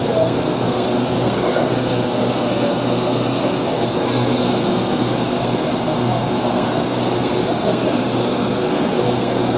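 Steady drone of a diesel passenger train idling at the platform, with faint crowd chatter underneath.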